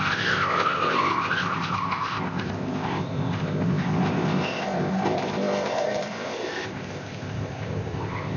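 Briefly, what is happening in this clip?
Several banger racing cars' engines revving hard together, their notes rising and falling as the cars race around the oval, with tyres skidding and scrabbling on the loose track surface.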